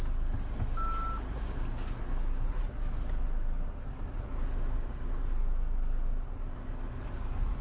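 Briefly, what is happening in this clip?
Mahindra Thar's turbo-diesel engine running at low speed, heard from inside the cabin as it crawls over rough dirt, with a steady low rumble.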